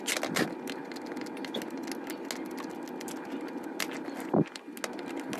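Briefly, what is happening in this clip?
Small clicks, taps and scrapes of a screwdriver and fingers working screws out of a model locomotive's metal chassis, with a few louder knocks of the chassis being handled.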